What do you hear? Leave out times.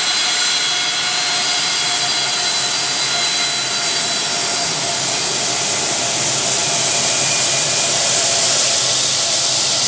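Boeing 757's twin turbofan engines running at low thrust as the airliner taxis and turns onto the runway.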